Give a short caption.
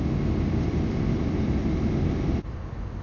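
Jet airliner cabin noise in flight.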